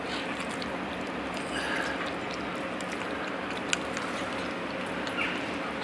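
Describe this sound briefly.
Several cats crunching dry kibble from a plastic tray: scattered small, sharp clicks over a steady background hum.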